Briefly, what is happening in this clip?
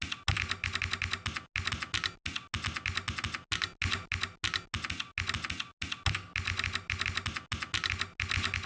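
Computer keyboard typing: a fast, unbroken run of key clicks as code is typed.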